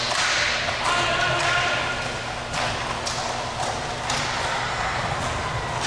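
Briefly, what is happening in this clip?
Inline hockey play in an arena: sharp clacks of sticks striking the puck and floor.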